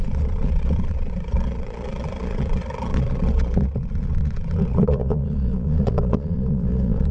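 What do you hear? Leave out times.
Cyclocross bike riding over rough off-road ground: a steady heavy rumble with wind buffeting the microphone, and scattered clicks and rattles from the bike.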